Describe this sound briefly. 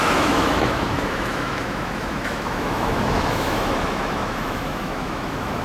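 Road traffic going by: two passing vehicles, each a hiss of noise that swells up and fades away, with a sharp click at the loudest moment of the first.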